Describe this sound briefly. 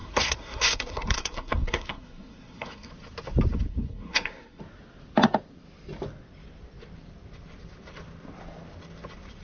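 A spanner working a bolt under a ride-on mower's front cover.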